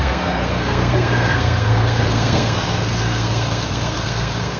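Steady engine drone with a constant hiss, from the motorised equipment used to hose down the sidewalk, a little louder about two seconds in.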